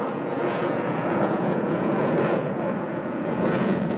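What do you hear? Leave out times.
Continuous jet engine noise from two Sukhoi T-50 (PAK FA) fighter jets manoeuvring overhead, swelling and easing in loudness as they turn.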